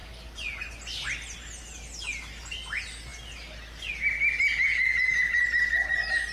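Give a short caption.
Mixed birdsong from many birds chirping.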